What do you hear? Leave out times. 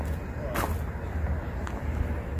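Outdoor background of a low steady rumble with faint distant voices and a few sharp clicks.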